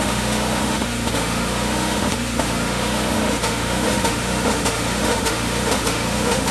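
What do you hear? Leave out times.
The Model R's two-cylinder, horizontally opposed pony motor is running and cranking the big two-cylinder diesel while oil pressure builds.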